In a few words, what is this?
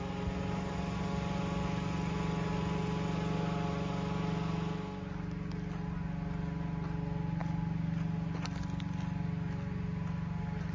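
engine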